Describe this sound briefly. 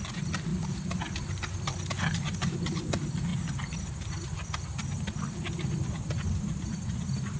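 A horse's hooves striking a gravel ring surface as it trots, a quick run of uneven hoofbeats over a low steady rumble.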